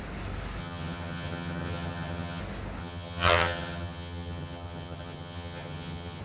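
Cloth duster wiping a chalkboard: faint rubbing over a low steady hum, with one brief louder rush of noise about three and a half seconds in.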